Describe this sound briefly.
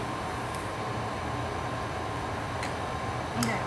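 Steady hum of a wall-mounted air conditioner running, even and unchanging, with a few faint clicks.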